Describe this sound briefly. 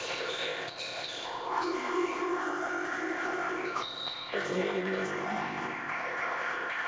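Basketball game sounds in a school gym: ball bounces and crowd voices.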